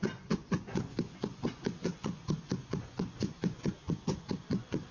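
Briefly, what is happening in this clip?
White rubber mallet tapping a marble slab down into its fresh mortar bed to set it level.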